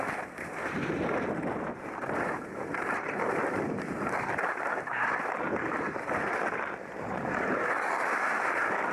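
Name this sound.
skis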